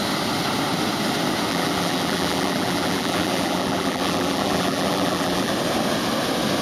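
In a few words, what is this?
jet engine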